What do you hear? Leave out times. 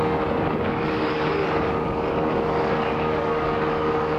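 Motorboat engine running steadily at an unchanging cruising speed, a constant drone over the rush of water and wind.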